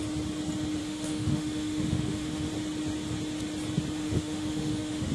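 Steady hum of a running electric fan-type machine, with one constant low tone over an even rushing noise.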